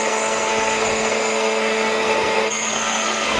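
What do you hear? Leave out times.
Triton plunge router with a 3 mm straight cutting bit running at full speed and cutting through wood as it is pushed along a guide edge. It runs steadily and loudly.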